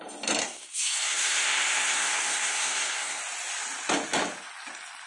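Thin neer dosa rice batter sizzling as it is splashed onto a hot pan: a steady hiss that sets in about half a second in and eases a little later on. A couple of short knocks come about four seconds in.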